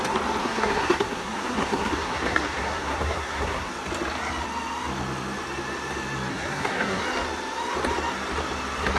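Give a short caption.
Shark ION RV700 robot vacuum running, its motor giving a steady whine over a low rumble as it cleans across tile and carpet. Scattered clicks and knocks come through.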